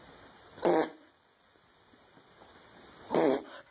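Pit bull-type dog making two short, pitched sounds about two and a half seconds apart.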